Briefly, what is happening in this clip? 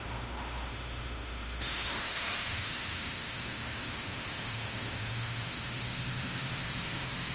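Robotic plasma cutter cutting steel: a loud, steady hiss with a thin high whine.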